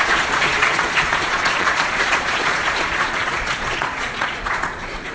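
Audience applauding, many hands clapping at once, the clapping dying down near the end.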